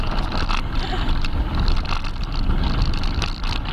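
Mountain bike rolling along a gravel forest track: a steady rumble of tyres on the loose surface, with many small rattles and clicks from the bike.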